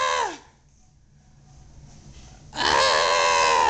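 A toddler's pretend bear roars: two high-pitched shouts. The first is short, at the very start, and falls in pitch. The second comes about three seconds in and is longer, louder and rougher.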